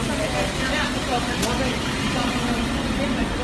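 Indistinct chatter of passing pedestrians over the steady low hum of a large bus idling.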